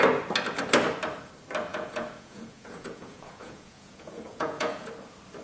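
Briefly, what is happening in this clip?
Metal camp-kitchen parts being handled and fitted: a metal shelf panel being set into place between two metal cabinets, with irregular knocks, clicks and scrapes.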